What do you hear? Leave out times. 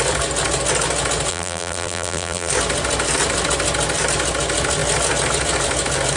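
Singer Heavy Duty sewing machine running steadily while stitching through climbing rope: a steady motor whine under rapid clicking.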